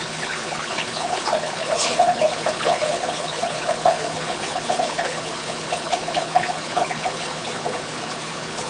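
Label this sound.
simmering milk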